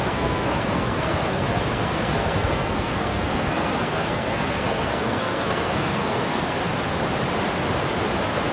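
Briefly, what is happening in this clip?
Rapids of a flooded river rushing steadily, a continuous even rush of fast turbulent water.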